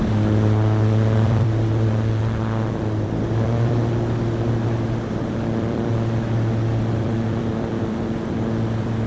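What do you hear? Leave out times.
Nose-mounted motor and propeller of a radio-controlled ASW 28 model glider, heard close up from onboard: a steady pitched drone.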